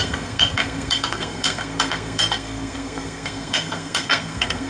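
A plastic spoon scraping ketchup out of a glass and tapping against it, giving a run of irregular short clinks and knocks. A steady low hum runs underneath.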